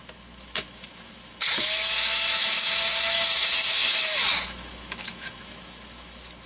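Cordless power driver spinning for about three seconds as it backs out one of the screws that hold the fan motor's shell together; its motor whine starts abruptly, holds a steady pitch and then stops. A sharp click comes just before it, and a few light clicks and taps follow.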